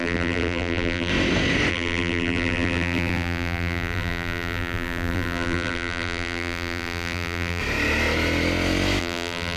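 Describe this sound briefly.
Single-cylinder four-stroke Honda CRF250 dirt bike engine under way, revving up and easing off over and over as it is ridden.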